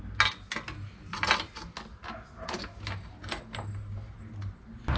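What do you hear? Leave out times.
Metal roller drive chain being handled and laid out, its links clinking in many short, irregular clicks.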